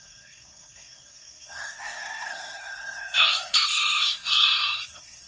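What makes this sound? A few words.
rooster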